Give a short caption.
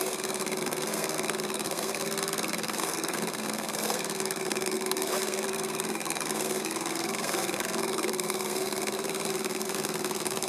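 Honda racing motorcycle engine idling steadily during warm-up, its pitch and level holding even throughout.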